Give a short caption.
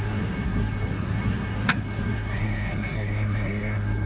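New Holland combine harvester running steadily while harvesting soybeans, heard from inside the cab: a loud, steady low drone of engine and threshing machinery.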